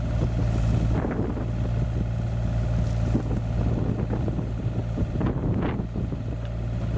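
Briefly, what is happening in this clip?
Hyundai 35Z-7 mini excavator's diesel engine running with its hydraulics working as the bucket digs and lifts gravel.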